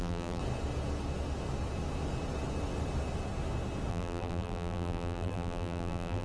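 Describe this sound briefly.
Steady flight-deck noise of an Airbus A320 descending: an even rush of airflow and engine noise, heaviest in the low rumble, with a thin steady high whine running over it.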